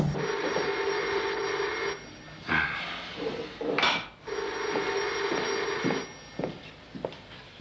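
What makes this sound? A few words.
telephone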